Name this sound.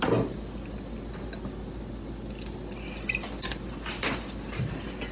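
utensil in bowl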